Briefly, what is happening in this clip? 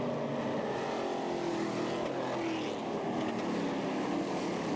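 Dirt-track super trucks racing: several engines running hard together, rising and falling in pitch as the trucks speed up, lift and pass.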